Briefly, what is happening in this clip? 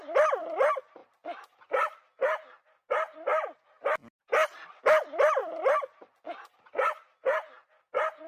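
A steady buzz made of rapid pulses with several fixed tones.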